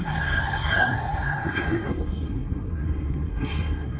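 A long, steady animal call held for about two seconds and falling away at its end, followed by a few short scratchy sounds near the end.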